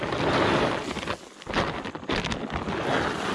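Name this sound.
pouring corn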